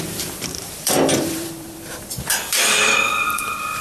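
Metal clanks from a Komatsu WA600-8 wheel loader's sheet-metal side compartment door being unlatched and swung open. There is one sharp clank about a second in, then a second, higher clank about a second and a half later, each ringing briefly. A light click comes near the end.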